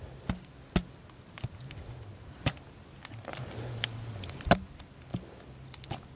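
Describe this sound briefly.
A long-handled digging tool chopping into hard, cracked dried mud in irregular blows, each a sharp thud.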